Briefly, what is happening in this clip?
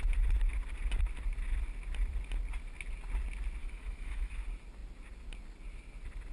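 Mountain bike rolling over a rocky dirt singletrack, its frame and parts rattling and knocking on the bumps, under a steady rumble of wind buffeting the action-camera microphone.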